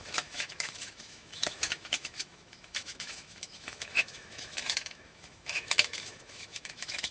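Coiled steel recoil spring of a Honda lawnmower pull starter being wound by hand into its plastic pulley: irregular light clicks and scrapes of the metal strip against the plastic.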